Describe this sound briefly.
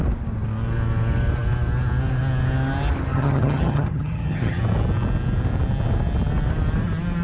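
IAME X30 125cc two-stroke kart engine at racing speed, its pitch climbing in long sweeps as it revs out on the straights and dropping back as it comes off the throttle into the corners, several times over.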